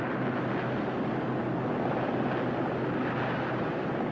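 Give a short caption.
Military helicopters hovering close by: a steady, continuous rotor and engine noise with a constant low hum.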